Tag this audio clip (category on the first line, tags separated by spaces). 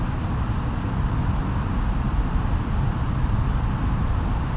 Soundscapes > Nature
phenological-recording nature raspberry-pi